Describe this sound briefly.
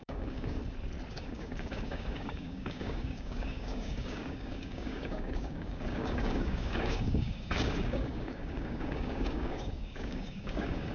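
Mountain bike riding fast over a dirt trail: continuous tyre and rolling noise with the bike rattling and knocking over bumps, picked up by a chin-mounted action camera.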